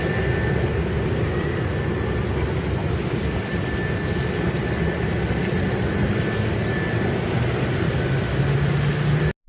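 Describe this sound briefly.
Distant twin-turboprop Beechcraft B200 King Air droning steadily as it climbs away on a missed approach, under a steady rushing background noise.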